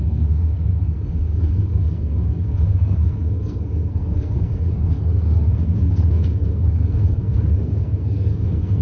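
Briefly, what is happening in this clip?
Steady low rumble of a moving tram heard from inside the cabin.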